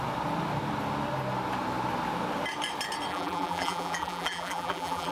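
Steady traffic hum, then from about three seconds in, glass tumblers clinking against each other again and again as they are handled in a wire basket.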